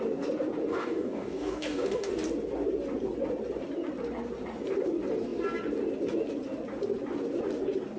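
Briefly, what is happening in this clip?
Fancy pigeons cooing in a continuous, overlapping chorus, with a few short clicks now and then.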